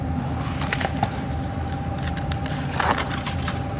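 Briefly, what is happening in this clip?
Pages of a hardcover picture book being handled and turned: a few soft paper rustles and taps.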